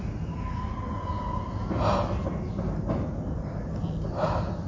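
A man breathing deeply, with two short audible breaths about two and a half seconds apart, over a faint steady hum.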